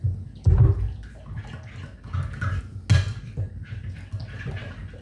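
Thick hoisin-and-honey sauce being stirred by hand in a glass bowl: irregular wet stirring sounds, with two sharp knocks, the loudest about a second in and another about three seconds in.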